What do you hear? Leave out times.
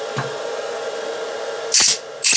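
Compressed air blown in four short hissing blasts, clearing swarf out of a freshly drilled and reamed tapered hole in a small lathe-held spindle.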